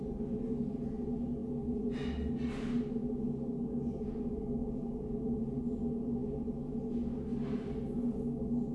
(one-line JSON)
{"title": "ringo - toilet ventilation", "date": "2014-11-22 14:05:00", "description": "ventilation at the men's toilet, Ringo Cafe, a familiar sound, disappearing soon.\n(Sony PCM D50, DPA4060)", "latitude": "52.49", "longitude": "13.42", "altitude": "45", "timezone": "Europe/Berlin"}